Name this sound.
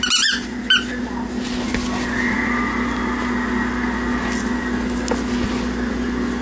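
squeaky toy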